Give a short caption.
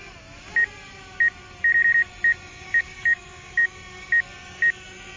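Mavic Air drone propellers whining steadily, shifting in pitch now and then, under a loud high warning beep.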